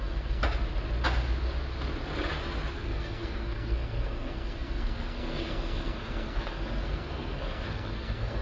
einschippen von sand in schubkarre, strassenverkehr
soundmap nrw:
projekt :resonanzen - social ambiences/ listen to the people - in & outdoor nearfield recordings
gladbacherstrasse